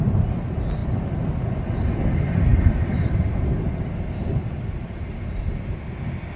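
Thunder rumbling low and rolling, loudest about two and a half seconds in and dying away toward the end.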